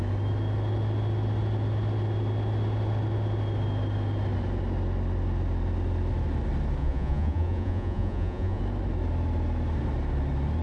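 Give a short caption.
Small plane's piston engine and propeller running at approach power, heard inside the cockpit during final approach with full flaps.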